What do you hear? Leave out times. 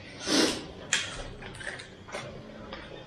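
Eating and handling food: scattered short clicks and crunches.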